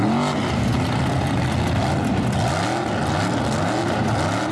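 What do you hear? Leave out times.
Lifted 4x4 mud trucks' engines revving hard while driving through deep mud. Pitch climbs and wavers unevenly under load.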